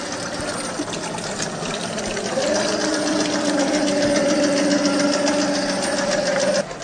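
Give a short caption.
Scale RC rock crawler's electric motor and geared drivetrain whining at crawling speed, the pitch shifting with the throttle.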